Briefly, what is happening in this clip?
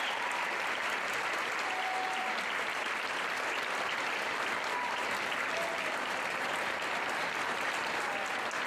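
Audience applauding steadily throughout.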